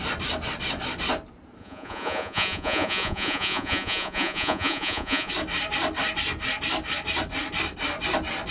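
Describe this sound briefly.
Hand file rasping back and forth over a buffalo horn walking-stick handle in quick, even strokes, taking the horn down level where gaps still show.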